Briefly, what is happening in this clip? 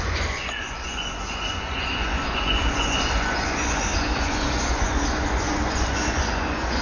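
Woodland ambience: small birds chirping and singing over a steady low rumble. The background shifts abruptly a couple of times where shots are cut together.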